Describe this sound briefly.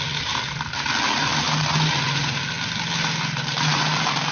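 Glass marbles clattering and clinking as they tumble out of a Bruder toy cement mixer's plastic drum, slide down its chute and pile into a plastic toy pickup's bed: a continuous dense rattle of many small clicks.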